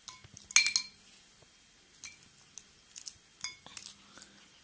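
A small glass bowl clinking as a Siamese cat eats a dried fish from it. The cat's mouth and the fish knock against the glass in short, ringing clinks, half a dozen or so, scattered and irregular, with the loudest about half a second in.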